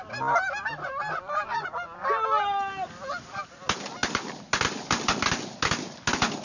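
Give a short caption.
Canada geese honking and clucking, including a long falling moan.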